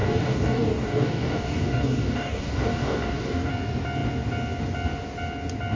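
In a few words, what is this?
train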